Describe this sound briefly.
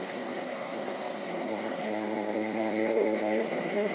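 Miele S7 Cat and Dog upright vacuum cleaner switched on, its motor spinning up in a rising whine and settling into steady running with a high-pitched tone, vacuuming across a mat and a wooden floor.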